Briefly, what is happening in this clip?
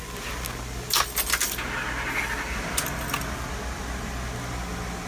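A motorhome's engine idling, a steady low hum heard in the cab.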